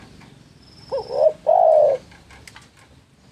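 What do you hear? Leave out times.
Spotted dove (tekukur) cooing.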